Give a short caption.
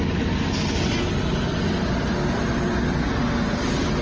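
Loram rail grinder train passing close by, its engines running loud and steady.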